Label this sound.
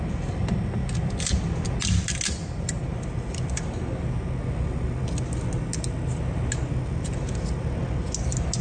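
plastic parts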